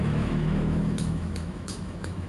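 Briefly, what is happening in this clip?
Light plastic clicks from a pink plastic toy forceps being squeezed open and shut.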